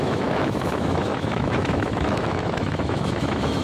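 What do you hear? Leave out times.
Wind rushing over the microphone of a motorcycle moving at road speed, mixed with the bike's engine and tyre noise.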